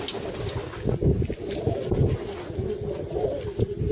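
Chinese Owl pigeons cooing low and steadily, with scattered soft bumps and clicks from handling.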